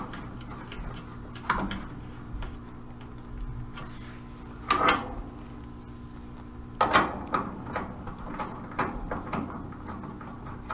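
Scattered small metallic clicks and clinks of brass refrigerant-hose fittings being handled and threaded onto the service valve fittings, with louder clacks about one and a half, four and a half and seven seconds in, over a faint steady hum.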